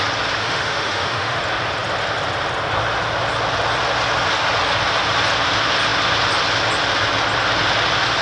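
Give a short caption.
A 1977 Gleaner M2 combine running at work in standing corn, its engine and threshing machinery making a loud, steady drone.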